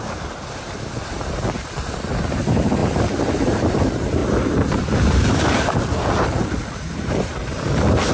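Wind rushing over the microphone of a skier heading downhill, with skis hissing and scraping over packed snow. The rush builds and swells louder about halfway through and again near the end as speed picks up.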